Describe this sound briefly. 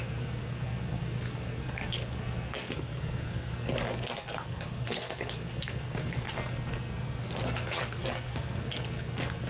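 Irregular clicks, taps and light knocks of plastic makeup containers being handled, opened and set down, over a steady low hum.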